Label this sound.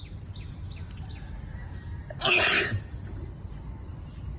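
sneeze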